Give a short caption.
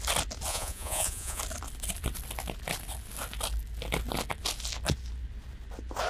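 Cotton swabs rubbing and scraping inside both silicone ears of a binaural microphone at once, a dense, irregular run of short strokes.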